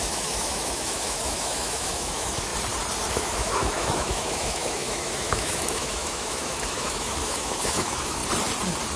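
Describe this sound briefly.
Steady rushing hiss of a small forest stream's running water.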